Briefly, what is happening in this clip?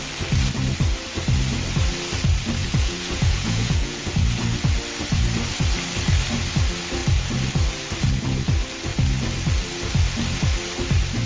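Spice-marinated chicken pieces sizzling as they fry in a hot pan without oil, stirred with a spatula that scrapes and pushes them around the pan.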